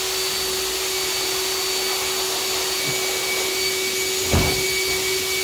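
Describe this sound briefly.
Steady hum and whoosh of an electric motor, like a fan or blower.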